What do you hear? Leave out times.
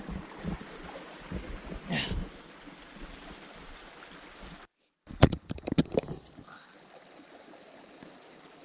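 Steady rush of running water from a small mountain stream, with scattered low thumps.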